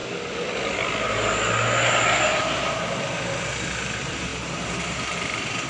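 A vehicle passing by, a rushing noise that swells to its loudest about one and a half seconds in and then eases off into a steady background.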